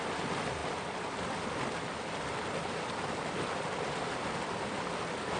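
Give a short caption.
Mountain stream pouring over a low rock ledge into a foaming pool: a steady rush of water.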